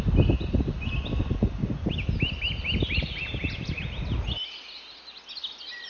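Small birds chirping in a steady run of short, repeated arching notes. Under them, wind rumbles and crackles on the microphone until it cuts off suddenly about four and a half seconds in.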